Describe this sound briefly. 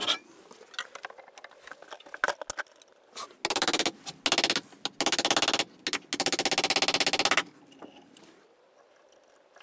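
Hand sawing of a wooden saw-handle blank.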